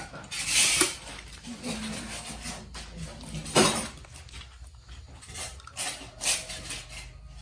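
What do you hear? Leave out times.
Spoons and chopsticks clinking against bowls during a meal: scattered, irregular clinks.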